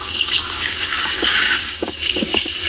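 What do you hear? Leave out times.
Pine Plus cleaner poured from a gallon jug onto two porous sponges in a glass bowl, splashing and foaming. It starts as scattered drips and clicks.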